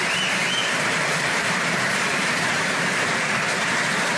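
Audience applauding steadily in a lecture hall, with a short whistle from the crowd near the start.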